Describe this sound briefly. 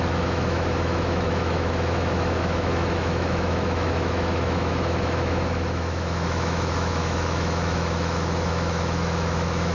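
Cessna 182's piston engine and propeller droning steadily, heard from inside the cockpit.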